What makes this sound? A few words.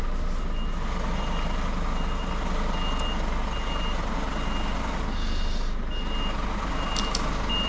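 reversing alarm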